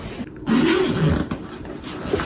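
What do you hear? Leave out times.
Handling noise of a handbag being packed.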